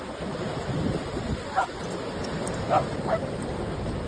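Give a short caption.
Ocean surf washing steadily, with a dog giving three short barks.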